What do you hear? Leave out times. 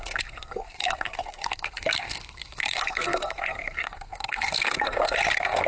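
Water gurgling and bubbling heard through a camera held underwater.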